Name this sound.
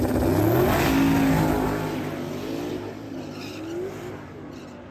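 drag car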